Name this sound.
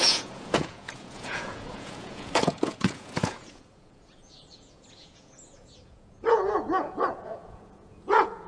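dog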